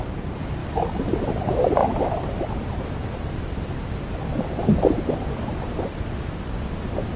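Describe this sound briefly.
Canoe paddle strokes in calm lake water.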